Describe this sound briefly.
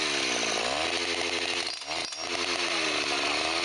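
Petrol-powered jackhammer driving tent stakes into the ground.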